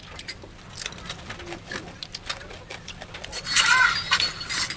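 Eating sounds of crispy-fried chicken bones: repeated small crunches and clicks as the pieces are pulled apart and chewed. About four seconds in comes a brief, louder pitched sound, the loudest moment.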